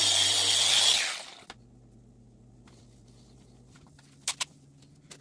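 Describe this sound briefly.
Electric random orbital sander running on a plexiglass (acrylic) sheet.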